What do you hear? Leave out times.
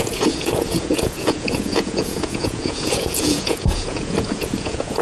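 Close-miked chewing of a mouthful of sub sandwich: soft, irregular crunches and wet mouth clicks.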